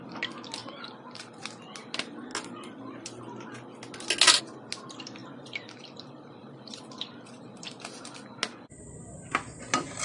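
Plastic pineapple-tidbits pouch crinkling as it is squeezed to drain its juice into a glass, with juice dripping and scattered small clicks. A louder crackle comes about four seconds in.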